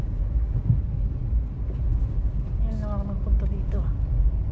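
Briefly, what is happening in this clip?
Car cabin noise while driving: a steady low rumble of engine and road heard from inside the moving car.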